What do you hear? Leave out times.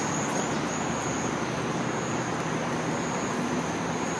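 Outdoor ambience: a thin, high, steady insect trill, which the speaker takes for a distant cicada, over a low even background rumble.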